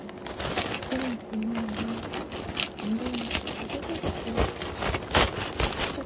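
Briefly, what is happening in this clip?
Plastic shipping mailer bag crinkling and rustling in irregular bursts as it is handled and opened.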